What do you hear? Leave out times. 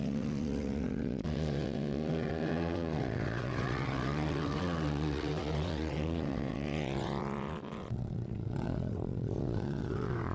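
Several small mini motorcycles running together on a track, their engines revving up and down as they accelerate and back off through the corners.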